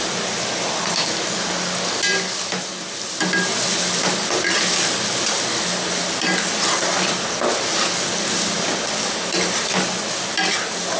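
Carrots and green beans sizzling in hot ghee and oil in a kadai, stirred with a wooden spatula that knocks and scrapes against the pan every second or two, loudest about two seconds in.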